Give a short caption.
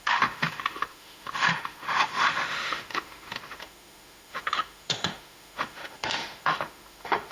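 Hands handling small miniature pieces inside a dollhouse-scale room box: scattered light clicks and taps as things are picked up and set down.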